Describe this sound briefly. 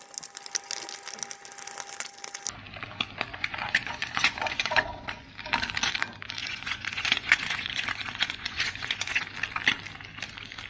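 An egg frying in a little oil in a nonstick frying pan, sizzling with many sharp crackling pops.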